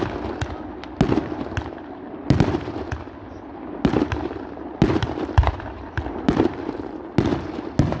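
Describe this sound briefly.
Fireworks display: aerial firework shells launching and bursting in a continuous barrage.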